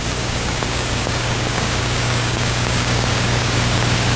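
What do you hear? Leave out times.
Steady hiss with a low hum and a few faint scattered pops: the bare noise of an old, worn film soundtrack.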